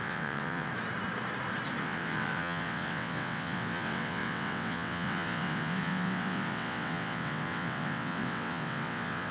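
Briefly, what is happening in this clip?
Steady hum of city traffic in the background, with a few faint clicks.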